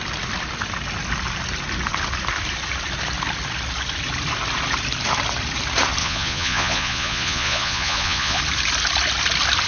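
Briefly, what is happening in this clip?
Garden stone fountain.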